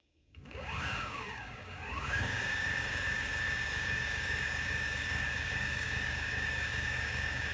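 Electric skateboard's belt-driven brushless motors spinning the 200 mm wheels under remote throttle. The whine rises, dips, climbs again about two seconds in, then holds steady at high speed over a low rumble.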